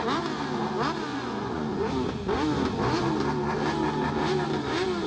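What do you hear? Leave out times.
Several sport motorcycles revving their engines at a standstill, with quick throttle blips rising and falling over and over, often two or more engines at once.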